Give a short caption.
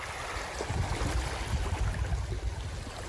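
Small waves lapping and washing over a rocky shoreline.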